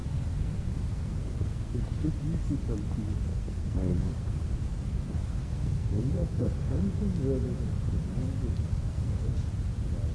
mahlow, nachtbucht/mahlower seegraben: mauerweg - borderline: berlin wall trail
a plane crossing the sky, ramblers, cyclists
borderline: october 1, 2011
Berlin, Germany